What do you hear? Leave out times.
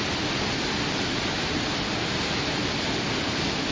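Steady, loud rush of foaming water in the churning wake thrown up astern of the aircraft carrier USS Ronald Reagan at speed.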